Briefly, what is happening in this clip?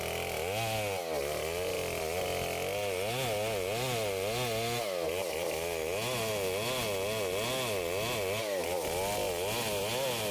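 A STIHL 070 chainsaw's big two-stroke engine running at full throttle while ripping lengthwise along a coconut palm trunk. Its note wavers up and down as the chain loads in the cut.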